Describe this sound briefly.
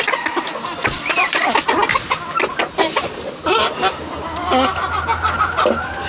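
A flock of chickens clucking in short, quick calls.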